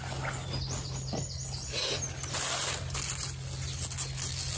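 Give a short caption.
Wild garlic leaves and stems rustling and brushing against a rubber-gloved hand as it parts them, in short scattered swishes with a few light clicks.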